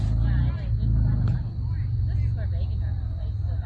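Outdoor field ambience: a loud low rumble, strongest in the first second and a half, under faint distant voices of players calling.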